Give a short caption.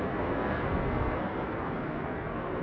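Surf washing and breaking over a rocky reef shelf: a steady rush of water.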